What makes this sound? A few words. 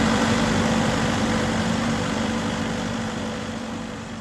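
excavator engine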